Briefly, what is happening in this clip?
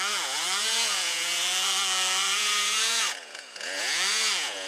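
Small top-handle chainsaw cutting through a gum tree trunk at full throttle, its pitch dipping and recovering as the chain bites under load.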